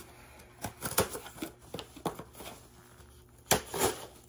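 Boxes and packaging being handled and unpacked by hand: a string of short taps and clicks with light rustling between them, loudest about a second in and again near the end.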